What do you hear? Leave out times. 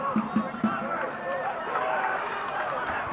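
Several voices at a football match shouting over one another, players and spectators calling out.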